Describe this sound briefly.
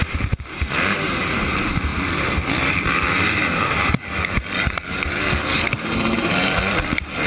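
Motocross dirt bike engine racing at high revs, repeatedly rising and dropping back with the throttle, heard close up from a helmet camera, with other bikes racing alongside.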